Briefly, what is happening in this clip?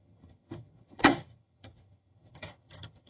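Front door of an HP ProLiant MicroServer N54L being pushed shut by hand: a scattering of short clicks and knocks.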